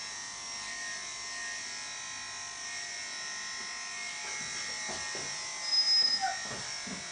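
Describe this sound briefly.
Electric pet grooming clippers running with a steady hum while shaving a bichon's coat. A few short knocks cut across it.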